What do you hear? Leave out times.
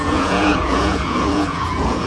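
Vehicle doing a burnout.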